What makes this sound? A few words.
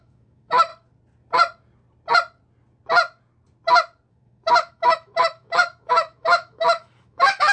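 goose call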